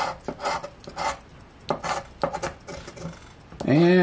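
The edge of a large scratcher coin scraping the coating off a paper scratch-off lottery ticket, in short, uneven strokes about two a second.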